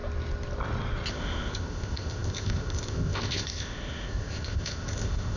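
Flathead screwdrivers clicking and scraping against pavers as a border paver is pried out of its joints: a run of small sharp clicks with two longer scrapes, over a steady background hum.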